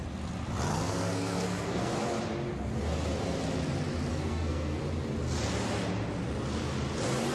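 Monster truck engines, supercharged V8s, revving and running loud, their pitch rising and falling over and over as the trucks drive and turn.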